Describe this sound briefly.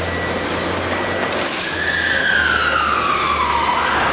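City street traffic: a steady low rumble of passing buses and cars under a wash of noise.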